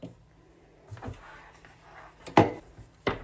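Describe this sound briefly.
Packaging of mochi ice cream being handled and opened on a wooden desk: scattered knocks and taps of the cardboard box.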